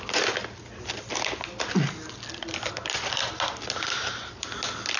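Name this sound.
snack bag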